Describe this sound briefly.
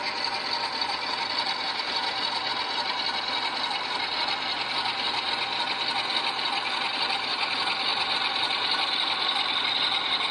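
OO gauge model train running on the layout.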